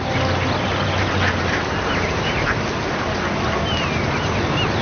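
Outdoor pond ambience: a steady low hum with scattered short bird chirps and duck quacks.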